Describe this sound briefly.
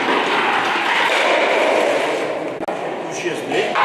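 Indistinct voices echoing in a large sports hall, with a few sharp knocks as curling stocks (Eisstöcke) are thrown and strike other stocks on the lanes.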